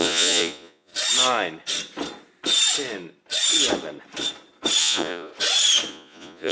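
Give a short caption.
Hand hacksaw with a fine-tooth steel-cutting blade sawing through a small steel bolt held in a bench vise.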